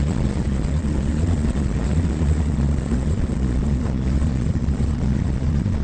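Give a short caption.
Yamaha Tracer 900 GT's 847 cc inline-three engine under way at road speed.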